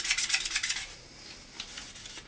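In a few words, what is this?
scrubbing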